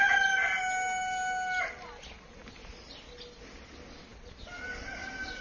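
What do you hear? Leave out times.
A rooster crowing.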